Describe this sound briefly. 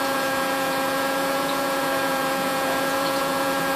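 Small egg incubator's fan motor humming steadily with a fixed pitch.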